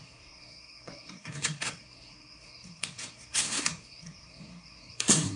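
Strip of 16-gauge finish nails being loaded into the rear magazine of a DeWALT D51256 pneumatic nailer, with metal-on-plastic clicks and a short sliding rattle. Near the end comes a sharp snap, the loudest sound, as the magazine clicks shut.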